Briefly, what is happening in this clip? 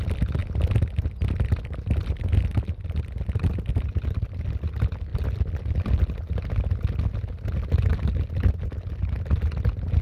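Wind buffeting the microphone of a moving bicycle, heard as a steady low rumble with crackle over it.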